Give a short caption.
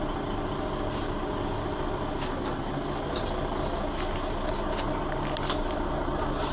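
Mercedes-Benz Citaro facelift city bus's rear-mounted engine idling steadily while the bus stands still.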